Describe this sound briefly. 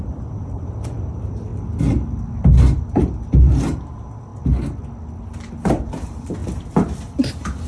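Horse's hooves thudding on the barn's wooden floor and door sill as it steps out through the doorway.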